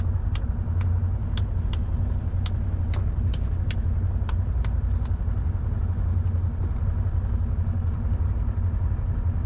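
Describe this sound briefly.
Side-by-side UTV engine idling steadily while the vehicle stands still, a constant low hum.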